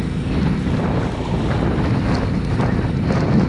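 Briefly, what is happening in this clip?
Grass-fire rig's engine running steadily as the truck creeps along the fire line, with wind buffeting the hood-mounted microphone.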